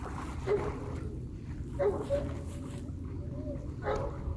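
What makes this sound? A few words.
dog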